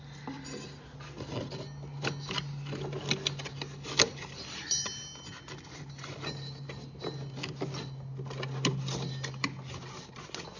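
Hands working a rubber drive belt around the pulleys and brackets under a Ferris Z3X zero-turn mower: scattered clicks, knocks and rubbing of belt on metal parts, over a steady low hum.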